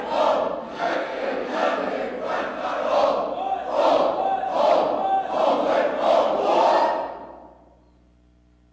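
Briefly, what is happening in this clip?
A large group of cadets chanting a military marching cadence in unison, loud shouted lines with short breaks between them.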